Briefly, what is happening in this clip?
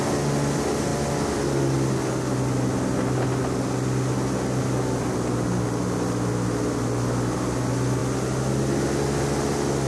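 Airboat's engine and large air propeller running loud and steady under way, the pitch drifting up and down as the throttle is eased off and opened again.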